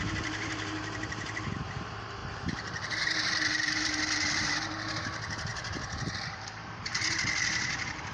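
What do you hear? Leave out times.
Tractor engine running steadily under load while a tractor-driven Vogel Noot TST 300 mulcher works, mulching regrowth on cleared ground.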